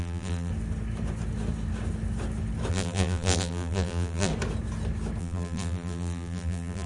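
Screwdriver turning a terminal screw down onto a ring terminal in an electric range's terminal block: scattered small metallic clicks and ticks, over a steady low hum.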